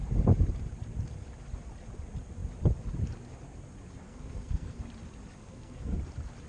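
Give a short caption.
Wind buffeting the microphone in irregular low gusts.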